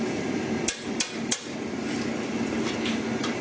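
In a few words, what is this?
hammer on anvil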